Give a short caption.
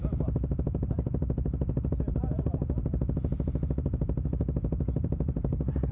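Can-Am Outlander XMR 1000 ATV's V-twin engine running at a steady pace.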